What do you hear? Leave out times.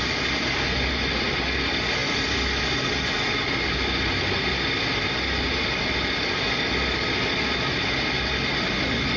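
Motor-driven abrasive grinding wheel on a shaft running steadily with a low, pulsing hum.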